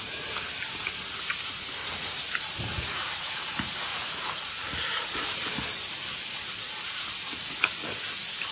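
Steady background hiss with faint, scattered clicks and soft knocks from eating with a fork out of a foil parcel of grilled fish.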